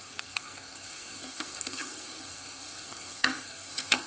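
Grated onion and spices frying in hot oil in a non-stick kadhai: a steady sizzle, with two or three sharp taps of the wooden spatula against the pan near the end.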